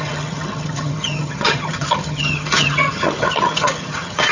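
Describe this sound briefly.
Chickens clucking on and off, in short irregular calls with some higher chirps, loudest in a few clusters.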